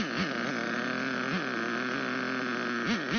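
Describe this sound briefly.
Redcat Tornado S30 nitro RC buggy engine: a quick run of even pops.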